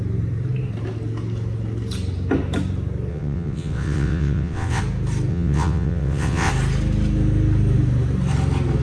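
Lawnmower engine running steadily outside with a low hum, under close-up chewing and mouth sounds of someone eating noodles. A single sharp knock comes about two and a half seconds in.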